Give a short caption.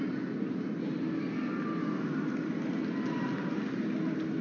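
Steady murmur of a large audience in a hall, many voices blended together with a few scattered ones standing out faintly.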